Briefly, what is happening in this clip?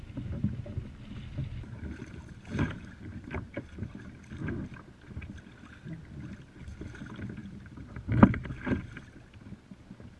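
Choppy water slapping against a fishing kayak's hull, with scattered knocks and clatter from handling gear.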